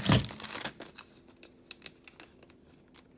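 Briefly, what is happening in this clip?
Small plastic zip-top baggie crinkling as it is handled and pulled open.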